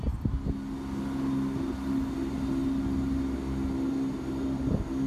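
Class 170 Turbostar diesel multiple unit's underfloor diesel engine running with a steady, even hum. A brief gust of wind on the microphone comes right at the start.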